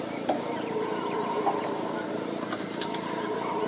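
Howler monkeys roaring, heard faintly as a steady, wavering drone, with a sharp click about half a second in.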